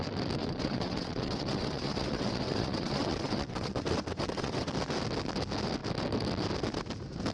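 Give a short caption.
Wind rushing over a motorcycle-mounted camera's microphone at road speed, mixed with the motorcycle's road noise.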